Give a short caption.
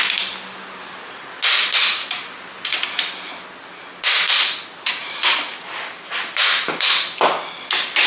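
Click-type torque wrench on cylinder head bolts: repeated sharp clicks at irregular spacing, some in quick clusters, each as a bolt reaches the set torque on the way to 70 foot-pounds.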